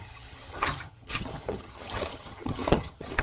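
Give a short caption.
Someone rummaging about: a string of knocks, clicks and rustles as things are shifted and a clear plastic storage box is handled.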